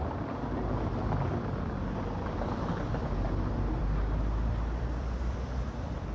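Street traffic: a motor vehicle's low rumble building about a second in and easing off near the end, over steady road noise.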